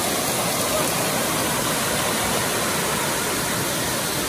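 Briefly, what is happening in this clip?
Steady rush of flowing water from small waterfall cascades and a spring spout pouring onto rocks.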